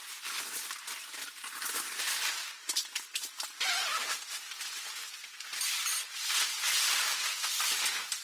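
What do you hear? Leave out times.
Nylon fabric and mesh rustling and crinkling, with many small clicks, as a pop-up mosquito net is unfolded and handled.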